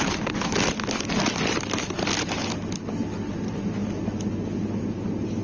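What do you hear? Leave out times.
Supermarket ambience beside refrigerated display cases.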